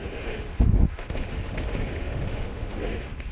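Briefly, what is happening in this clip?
Mountain bike running fast down a dirt singletrack: steady tyre and wind rumble on the camera microphone.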